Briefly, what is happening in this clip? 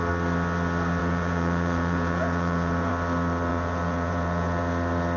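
Motorboat engine running at a steady speed, a constant many-toned drone that does not change pitch.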